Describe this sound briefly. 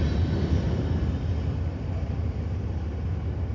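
Freight train passing a road crossing at speed, its wheels clattering over the rail joints.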